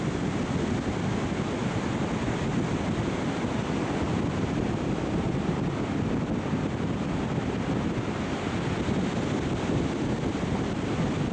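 Wind blowing across the camera microphone: a steady, loud rushing rumble with no break.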